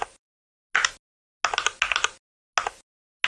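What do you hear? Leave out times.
Typing on a mechanical keyboard: quick runs of key clicks broken by short pauses.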